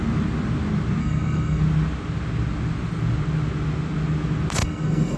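Steady low background hum and rumble, with a single sharp click a little under five seconds in.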